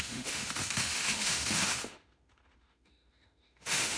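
Wrapping paper being torn and crumpled off a large gift box, rustling for about two seconds, a short pause, then tearing again near the end.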